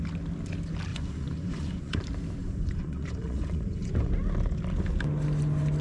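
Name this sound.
trolling motor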